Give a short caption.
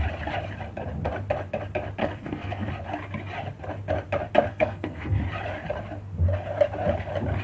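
Wire whisk beating a thin egg-and-flour batter in a plastic mixing bowl.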